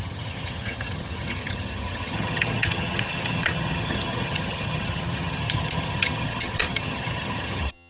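Hands handling a SoundSOUL aroma diffuser's plastic base while its power cord is pressed into the groove underneath: faint rubbing with a handful of sharp plastic clicks in the second half. The sound cuts off to silence near the end.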